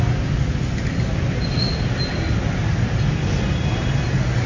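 Steady low rumble of busy street traffic and market bustle.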